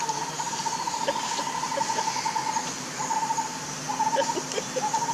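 Forest sounds: a rapid, pulsing animal call near one pitch, repeated in phrases, over a steady high insect buzz, with a few light clicks about four seconds in.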